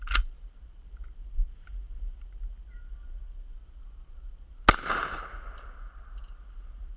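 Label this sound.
shotgun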